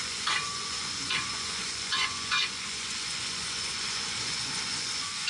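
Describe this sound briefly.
Squid stir-fry sizzling steadily in a frying pan.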